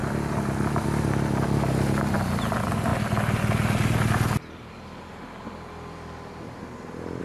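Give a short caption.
Motorcycle engine running as the bike rides up toward the camera, growing louder as it nears, in four separate stretches that cut off abruptly.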